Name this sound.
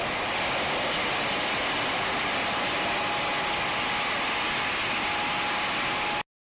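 helicopter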